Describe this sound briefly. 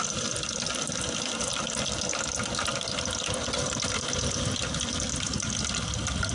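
Pieces of fish sizzling and crackling as they fry in hot oil in an aluminium pot over a wood fire.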